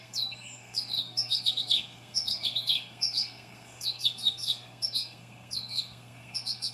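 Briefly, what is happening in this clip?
Birds chirping.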